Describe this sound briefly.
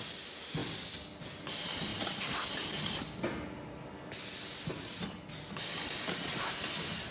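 Pneumatic twin-head pastry press on a 12-station rotary machine cycling.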